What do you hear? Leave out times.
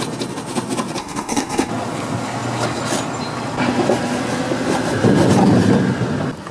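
Hands dismantling a sheet-metal gas furnace cabinet: scattered clicks, knocks and rattles of metal parts and screws.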